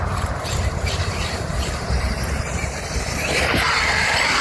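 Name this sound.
RC car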